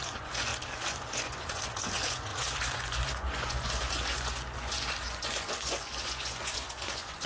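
Small plastic zip bags of diamond painting drills crinkling as they are handled and set down, with many small clicks and rustles throughout.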